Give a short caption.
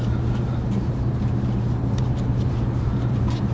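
Steady mechanical hum of running machinery.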